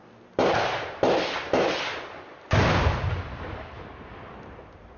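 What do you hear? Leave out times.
Gunfire in a firefight.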